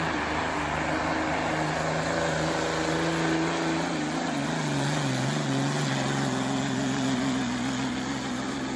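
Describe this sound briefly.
Semi tractor's diesel engine running at full throttle while pulling a weight sled, under heavy load.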